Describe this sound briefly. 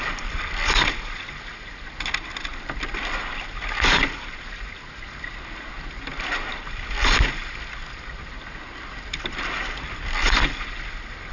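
Rowing pair under way at a steady stroke.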